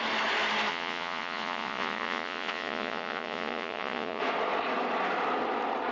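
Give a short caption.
Avro Lancaster bombers' four-engined Rolls-Royce Merlin V12 drone as they fly past overhead, loud and steady.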